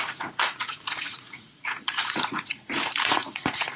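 Paper rustling and crinkling as a large picture book is handled and its pages are turned, in a series of soft, irregular strokes.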